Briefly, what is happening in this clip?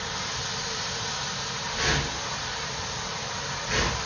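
Steam locomotive pulling away with a train: a steady hiss of steam.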